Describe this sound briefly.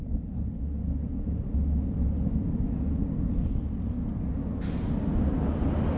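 Wind rushing over an action camera's microphone on a moving road bike, with tyre and road noise.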